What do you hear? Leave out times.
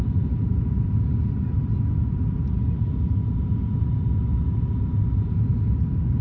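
Steady cabin rumble of an ATR turboprop airliner's engines and propellers in flight on approach, with a thin high tone held constant above it.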